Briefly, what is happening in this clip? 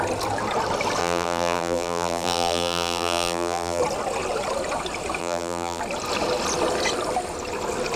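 Scuba diver's breathing heard underwater: steady bubbling and gurgling of exhaled air.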